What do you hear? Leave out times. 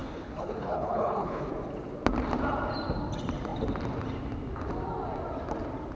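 Volleyball players' voices calling out across a large gymnasium, with a few sharp knocks of the ball being struck and hitting the wooden court.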